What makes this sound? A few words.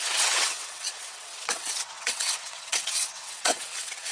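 digging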